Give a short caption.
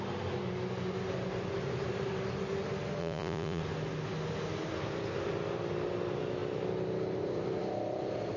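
Motorcycles riding past in a continuous procession, many engines running at once over a steady rush of motorway traffic, their pitches gliding up and down as bikes go by. A few short, high beeps sound now and then.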